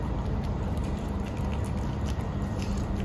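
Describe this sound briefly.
A toy poodle eating durian off a hard tiled floor. Its mouth and its claws on the tiles make a steady run of light, quick clicks and smacks.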